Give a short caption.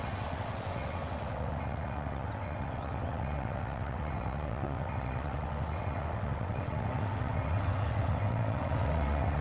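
Diesel locomotive approaching and passing with a steady low engine rumble and the noise of wheels on rail. Its horn sounds.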